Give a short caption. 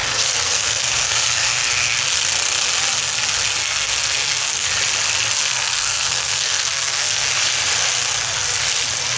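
Several demolition derby cars' engines running together in the arena, a steady, unbroken engine noise.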